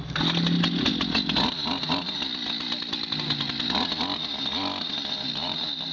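Two-stroke chainsaw running without cutting, its engine speed rising and falling a few times. It is being test-run just after its chain was refitted and tensioned.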